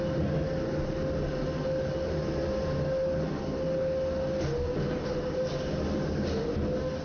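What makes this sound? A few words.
robot weapon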